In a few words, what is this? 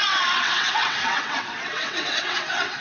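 audience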